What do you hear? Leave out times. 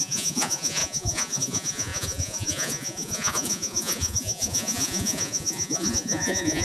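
A cricket chirping steadily.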